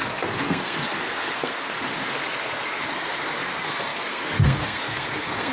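Heavy logs being loaded by hand onto a truck: a few light wooden knocks early on, then one loud, dull thud about four and a half seconds in as a log lands on the load. A steady hiss runs underneath.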